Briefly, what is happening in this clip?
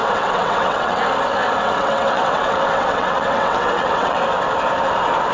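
Model diesel locomotives running on the layout's track: a steady mechanical whir of electric motors and gearing with wheel noise, holding an even pitch and level throughout.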